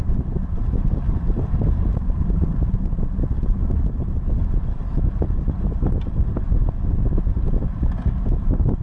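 Wind buffeting the microphone of a bike-mounted camera on a road bike at about 30 km/h, with a steady low rumble from the tyres on the asphalt path. Short clicks and knocks come throughout.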